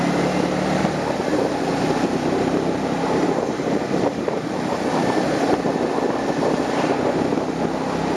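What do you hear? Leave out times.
Motorcycle engine heard from a camera mounted on the bike, pulling away at low speed with its pitch rising and falling through the gears.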